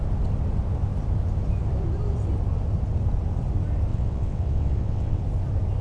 Manning Rd SW, Marietta, GA, USA - Laurel Park - Pond
One of the ponds at Laurel Park. The recorder was placed on a picnic table to capture the soundscape of the surrounding area. Birds, park visitors, children playing, traffic, people walking around the pond, and noises from the nearby houses can all be heard. The water in the pond is still and produces no sound of its own.
[Tascam Dr-100mkiii & Primo EM272 omni mics]